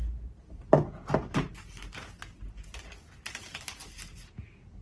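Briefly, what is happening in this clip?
Light handling noise.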